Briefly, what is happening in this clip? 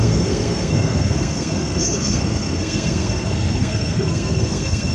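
Steady outdoor background: a continuous high-pitched whine over a low rumble.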